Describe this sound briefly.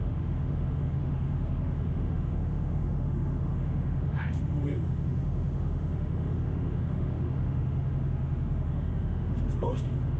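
Steady engine and tyre drone of a Honda car driving on the road, heard from inside the cabin.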